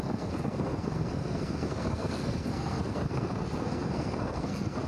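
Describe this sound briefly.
Steady rush of wind on the microphone over a Honda Dio scooter running along the road at an even speed.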